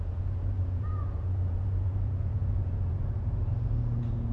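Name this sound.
traffic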